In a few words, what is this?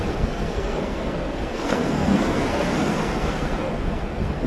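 waves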